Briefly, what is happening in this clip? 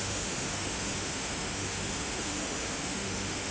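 Steady machinery noise in a forge shop: an even hiss with a low hum underneath, and no hammer blows.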